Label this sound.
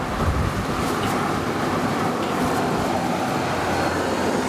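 rushing noise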